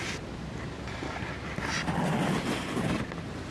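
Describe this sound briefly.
Irregular rustling and scuffing of clothing and a handheld camera being moved around.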